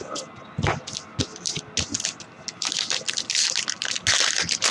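Trading-card packaging being handled and torn open: scattered sharp clicks and crackles, then a dense stretch of crinkling and tearing from about three seconds in, loudest near the end.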